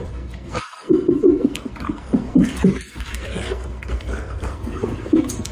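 A small dog giving short, sharp barks in quick clusters: a few about a second in, three more a little later, and a single one near the end.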